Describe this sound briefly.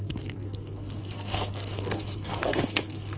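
Close-miked biting and chewing of crispy, batter-coated fried chicken: a dense run of sharp crackly crunches from the fried crust, going on throughout, with a steady low hum underneath.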